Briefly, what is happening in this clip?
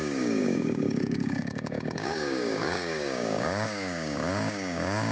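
McCulloch SP105 two-stroke chainsaw, back in use after six years with its tank and carburettor cleaned.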